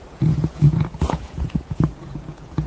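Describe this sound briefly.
Footsteps crunching over dry leaves, twigs and gravelly debris, uneven in pace.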